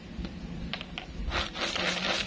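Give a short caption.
Fried melinjo-skin chips rattling and rustling against the inside of a plastic jar as it is shaken to coat them with seasoning powder, in two bursts.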